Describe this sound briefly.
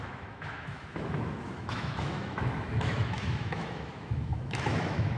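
Inline skate wheels rolling on a wooden sports-hall floor during roller hockey, under repeated sharp knocks and thuds of sticks and ball striking the floor and each other, echoing in a large hall. Players' voices call out now and then.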